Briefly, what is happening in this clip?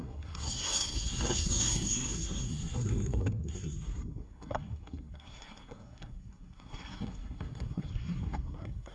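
Wind buffeting the microphone and water slapping against the hull of a drifting jet ski, with many short knocks.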